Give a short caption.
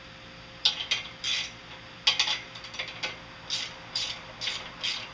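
Ratchet wrench clicking as it tightens a nut on the bracket that holds the mast.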